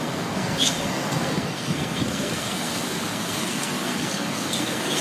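Steady outdoor city background noise after a rain shower, with a few short high chirps, most of them near the end.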